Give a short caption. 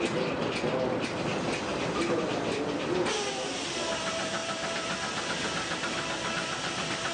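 Steam-powered circular sawmill running with a loud mechanical noise and hiss of steam.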